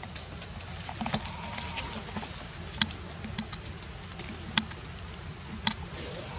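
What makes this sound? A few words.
leaf litter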